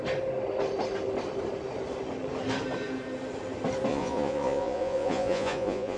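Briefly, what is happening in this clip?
Sagano Scenic Railway train heard from on board, running along the track: wheels click over rail joints above a steady drone.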